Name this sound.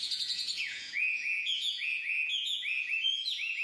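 hwamei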